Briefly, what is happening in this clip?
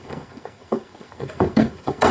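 Irregular knocks, taps and light scrapes from the glass LCD panel of a Sony 32-inch LED TV being handled and seated onto the TV's frame.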